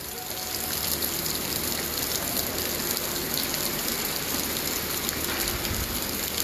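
Steady rain falling on a flooded road and pavement, an even hiss, with a faint low hum underneath.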